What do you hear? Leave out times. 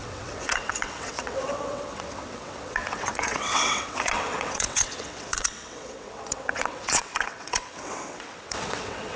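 Irregular metallic clicks and clinks of hands and tools working on an engine's timing belt tensioner and belt.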